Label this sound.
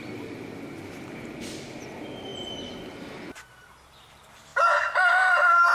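rooster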